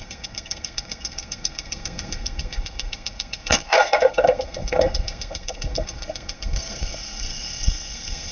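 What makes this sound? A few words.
slingshot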